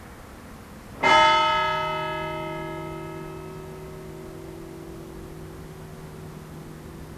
Soundscapes > Urban
2025 09 09 14h30 Quemigny T junction - Church bells mic at bench facing away to the SW
Subject : Recording the bells in Quemigny 21220 from the bench under the big tree on the T junction with a Zoom H2n in MS150° mode facing SW (away from the church.) Date YMD : 2025 September 09 at 14h30 Location : Quemigny 21220 Bourgogne-Franche-Comte Côte-d'Or France GPS = 47,229516 4,864703 Hardware : Zoom H2n on a magic arm, with folded socks on used as a windcover. Weather : Mostly cloudy with pockets of light, a bit of wind. Processing : Trimmed and normalised in Audacity. Notes : The bells ring on the hour, and half hour. Leaving the marker on the church as the bench/tree is a bit convoluted with other recordings and given it's a rec of the church bell sounds appropriate.
2025, 21220, bell, Bourgogne, church, France, FR-AV2, H2n, MS, MS150, Quemigny, ringing, rural, single-hit, Tascam, village, Zoom